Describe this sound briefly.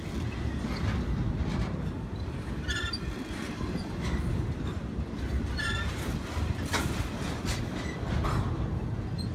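BNSF intermodal freight train's cars rolling past close by: a steady rumble with wheels clacking over the rail joints.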